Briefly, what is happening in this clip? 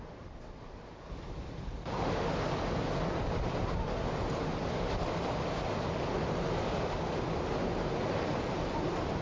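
Hurricane wind and driving rain: a steady, heavy rushing hiss.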